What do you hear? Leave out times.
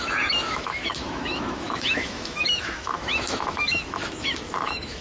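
Fairly faint, scattered bird calls and chirps from a mixed flock feeding on the ground: many short, sharp notes, several sliding down in pitch, coming irregularly one after another.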